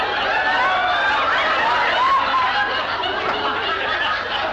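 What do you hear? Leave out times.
Sitcom studio audience laughing, a sustained wave of many people chuckling and laughing together.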